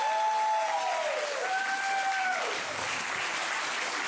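Audience applauding steadily, with a few long, held calls rising and falling over the clapping in the first few seconds.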